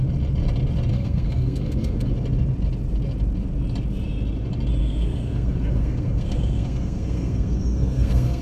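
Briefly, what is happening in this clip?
Steady engine and road rumble of a moving car heard from inside the cabin.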